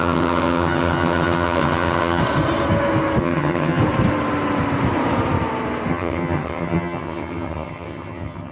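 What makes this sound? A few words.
electric dirt bike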